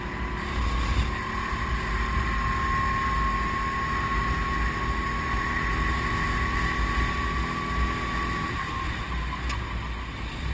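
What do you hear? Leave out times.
Go-kart engine heard onboard at racing speed.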